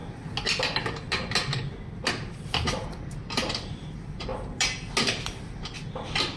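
Wrench turning the nut on a threaded frame spreader tool, with irregular metallic clicks and clinks, several a second, as the nut is worked to spread the bike frame's rear dropouts.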